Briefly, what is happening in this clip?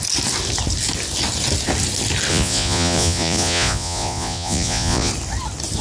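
Footsteps of several people walking down a dry, stony slope, with scattered crunches and clicks of stones underfoot.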